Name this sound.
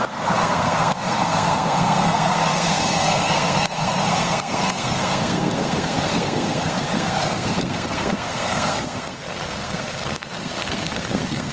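jet airliner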